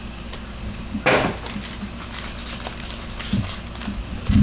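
Trading cards and sealed card packs being handled on a padded table mat: a single sharp click about a second in, then a few dull thumps near the end as packs are set down.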